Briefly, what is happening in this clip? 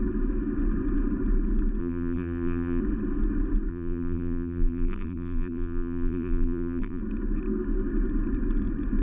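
Steady wind buffeting and tyre-on-asphalt rumble picked up by a camera mounted on a moving mountain bike, with a few brief knocks from road bumps or the bike.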